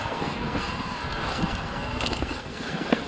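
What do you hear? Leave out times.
Riding noise from an electric full-suspension mountain bike on a downhill trail: wind buffeting the action-camera microphone, with frequent knocks and rattles from the bike.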